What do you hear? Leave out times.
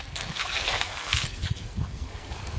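Small waves washing onto a pebble beach.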